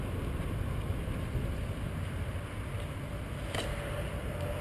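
Wind rumbling on the microphone of a bicycle-mounted camera as it rides along a paved trail, a steady low rumble with tyre noise under it, and a single sharp click a little before four seconds in.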